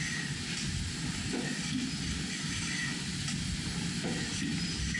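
Fitchburg piston-valve mill steam engine running quietly: a soft steady hiss of steam with a few faint knocks from the moving parts.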